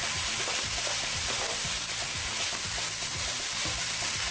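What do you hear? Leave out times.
A spatula stirs and scrapes a sticky mixture of ripe plantain, grated coconut and jaggery water around a nonstick pan over a high flame. A steady frying sizzle runs under it, with scattered light ticks of the spatula against the pan.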